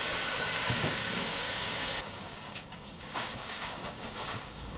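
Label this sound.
shower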